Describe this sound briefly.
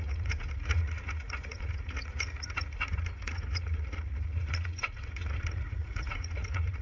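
Wind on the microphone as a constant low rumble, with water rushing and splashing along the hull of a sailboat under sail, and many scattered small clicks and knocks.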